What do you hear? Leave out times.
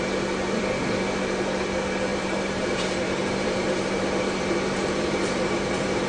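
S&A RMFL-1000 laser chiller's water-supply pump running with a steady hum while the water supply switch is held, filling the chiller's tank with water.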